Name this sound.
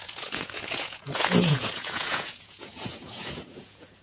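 plastic packaging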